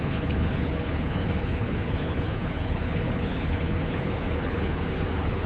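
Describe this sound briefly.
Rail work train running along the track, heard from on board: a steady, even rumbling noise.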